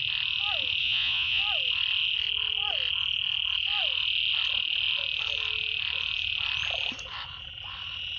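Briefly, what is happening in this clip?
Chorus of frogs in a rain-flooded field.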